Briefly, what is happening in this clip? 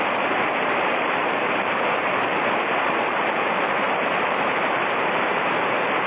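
Whitewater rushing through a river hole.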